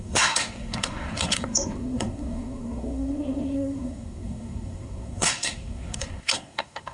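Two shots from a moderated CZ 457 Royal bolt-action .22 LR rifle firing Aguila Super Extra high-velocity rounds, about five seconds apart. Each shot is followed by a quick run of clicks as the bolt is worked.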